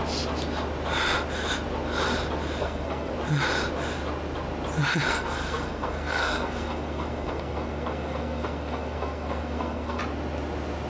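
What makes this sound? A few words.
breathing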